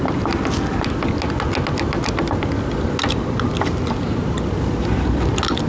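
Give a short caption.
Irregular small clicks and taps from the plastic and metal parts of a vintage portable tube TV being handled.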